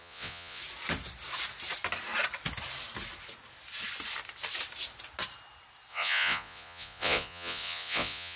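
Irregular wooden knocks and taps with rustling as a board is handled close to the microphone, several sharper knocks standing out among softer clatter.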